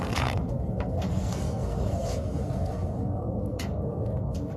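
Wood fire burning hard inside a homemade vacuum-canister stove: a steady low rumble of the draft, with a few sharp crackles and clicks.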